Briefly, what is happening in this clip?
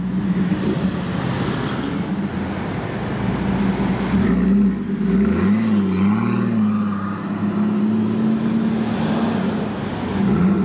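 Mercedes G63 AMG's V8 engine revving and accelerating away, its pitch climbing and dropping through the gears. Later it settles into a steady engine drone with small rises and falls.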